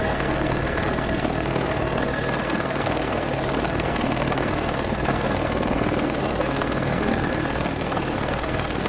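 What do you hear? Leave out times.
Helicopter in flight heard from inside the cabin: a steady rotor and engine drone with a thin high whine that fades for a while and returns.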